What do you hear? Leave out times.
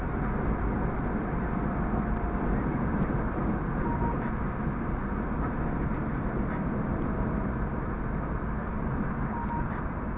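Road noise inside a moving car's cabin: a steady low rumble of engine and tyres on asphalt.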